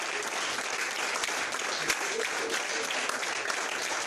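Crowd applauding: a dense, steady clatter of many hands clapping.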